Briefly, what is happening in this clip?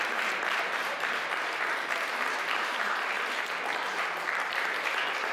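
Audience applauding.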